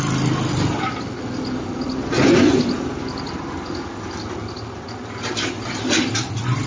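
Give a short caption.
A motor running with a steady low hum.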